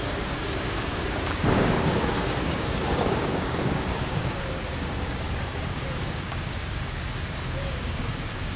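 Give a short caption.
Steady rain falling.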